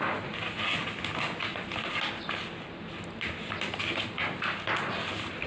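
Sheet of paper rustling and crackling as it is folded by hand and its creases pressed flat on a tabletop, in short irregular crinkles and taps.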